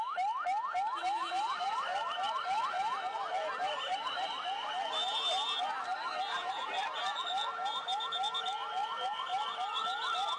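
Several vehicle sirens sounding at once: a fast rising yelp repeating about four times a second, overlapped by slower rising-and-falling wails and a steady high tone.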